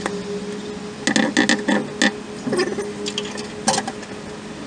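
A quick run of sharp clicks and clinks of hard objects about a second in, and one more near four seconds, over a steady low hum.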